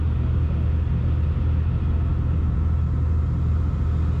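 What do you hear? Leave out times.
A fishing party boat's engines running steadily under way, a low drone mixed with the rush of the wake and wind on the microphone.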